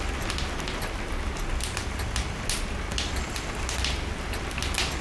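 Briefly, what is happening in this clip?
Logs burning in a wood stove, crackling with irregular sharp pops, over steady rain on a window and a low rumble.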